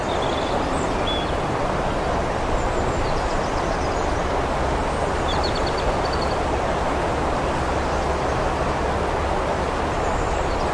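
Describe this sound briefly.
Steady rush of flowing river water, with small birds singing high above it now and then in short chirps and quick trills.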